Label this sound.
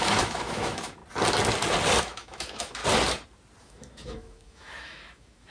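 crinkling material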